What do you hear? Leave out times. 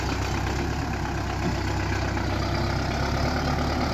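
Belarus tractor's diesel engine running steadily as it tows a trailer through mud.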